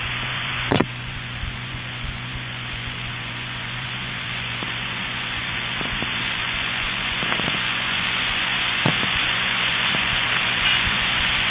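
Telephone line hiss with a steady low hum on an open line held on a step-by-step office's local trunk circuit after the TSPS trunk has dropped. A sharp click about half a second in and a few faint ticks; the hiss slowly grows louder.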